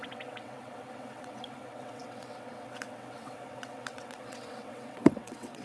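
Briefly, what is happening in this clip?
Liquid hair dye squeezed from a plastic squeeze bottle into a big aluminium pot of water, with soft squishing and dripping over a steady hum.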